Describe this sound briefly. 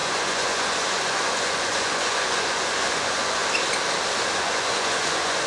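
Steady, even rushing noise.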